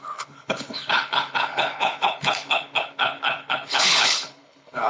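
A man laughing heartily in a quick run of ha-ha pulses, about four or five a second, that ends in a brief breathy intake about four seconds in.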